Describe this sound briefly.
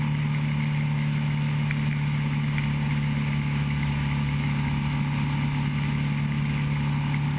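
Motorcycle engine running steadily at cruising speed, one constant low drone with no change in revs.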